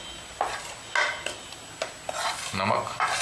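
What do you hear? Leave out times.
Metal spoon clinking and scraping against a glass bowl and a plastic plate as spice powder is spooned in: a string of light, separate clinks.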